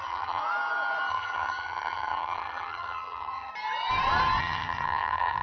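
A crowd of fans cheering and shouting, with long drawn-out calls. It grows louder about four seconds in, joined by a low rumble.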